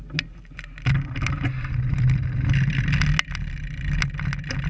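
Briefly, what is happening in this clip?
Wind rushing over the microphone of a camera mounted on a moving road bike, with road and tyre noise.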